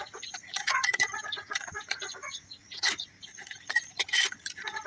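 Submersible pump stages (impellers and diffusers) clicking and knocking against each other and the shaft as they are stacked by hand: a handful of irregular sharp taps, the loudest near the end.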